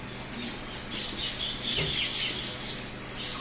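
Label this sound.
whiteboard marker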